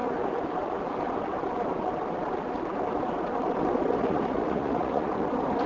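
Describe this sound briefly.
Steady road noise of a car driving at speed.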